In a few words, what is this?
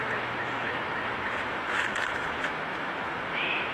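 wild turkey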